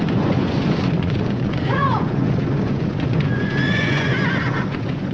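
A horse whinnying several times, with a long wavering whinny about three to four seconds in, over a steady low rumble.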